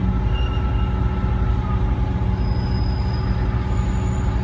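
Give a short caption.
Heavy lifting crane's diesel engine running steadily with a low rumble and a constant hum while the crane holds a load on its hook.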